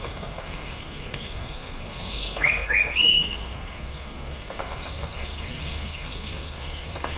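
Steady, high-pitched shrill of an insect chorus from the surrounding forest. A bird calls about two and a half seconds in with two quick rising notes and a short held note, followed by fainter short chirps.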